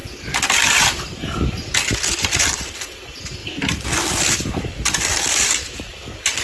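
A shovel scraping through gritty concrete mix on the ground, hand-mixing concrete, in about five rough scraping strokes of about a second each.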